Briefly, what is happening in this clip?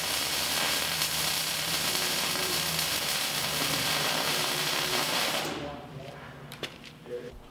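MIG welder arc crackling steadily as a long bead is laid to join a steel rock ring to a steel wheel.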